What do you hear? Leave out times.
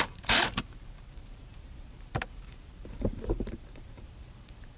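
Cordless drill with a screwdriver bit driving a self-tapping screw into a plastic resin shed floor panel.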